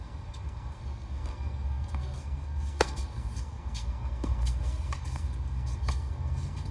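Tennis ball struck back and forth by rackets in a doubles rally: a string of sharp pocks and bounces, the loudest about two and a half seconds in, over a steady low rumble.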